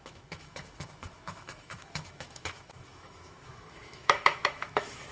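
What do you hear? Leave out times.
A wooden toothpick pricked again and again into a baked sponge cake in a glass baking dish, giving a quick run of faint ticks.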